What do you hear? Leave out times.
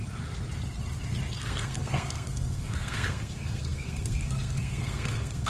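Birds chirping in short repeated notes over a steady low hum, with small clicks and scrapes of a fillet knife cutting along a mutton snapper's backbone.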